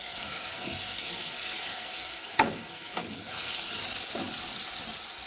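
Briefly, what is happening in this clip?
Butter sizzling as it melts in hot caramelised sugar in an aluminium saucepan, stirred with a wooden spatula that scrapes and knocks against the pan.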